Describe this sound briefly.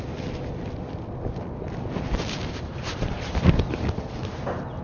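Rustling of a nylon jacket and a few handling knocks.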